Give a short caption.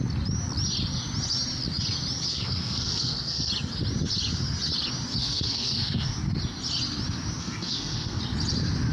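Birds chirping busily throughout, a dense chorus of short repeated high chirps.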